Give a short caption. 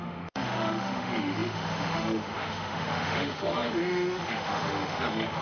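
A V8 drag car's engine.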